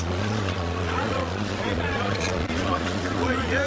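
People chattering in an open-air crowd over a steady low hum; one voice stands out clearly near the end.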